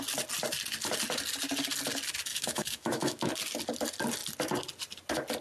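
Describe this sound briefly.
Hands squishing and mixing ground beef with a soy-sauce marinade in a glass dish: an irregular, wet, crackling sound.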